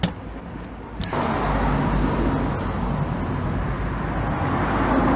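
A sharp click, then a second one about a second later, followed by a steady low rumble of vehicle noise.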